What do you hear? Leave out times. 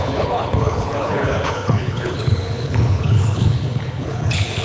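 Basketball game on a hardwood gym floor: the ball bouncing as it is dribbled, short high sneaker squeaks now and then, and indistinct players' shouts, all echoing in the hall.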